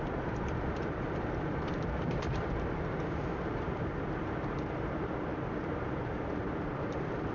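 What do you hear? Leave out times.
Car driving along a street, heard from inside the cabin: a steady hum of engine and road noise.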